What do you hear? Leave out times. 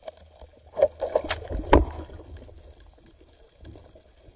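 Muffled water sloshing and gurgling under a steady low rumble.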